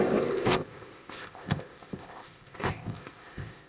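A solid-wood drawer sliding in its runners for under a second, ending in a sharp knock, then a few lighter clicks and knocks as a wooden cabinet door is opened.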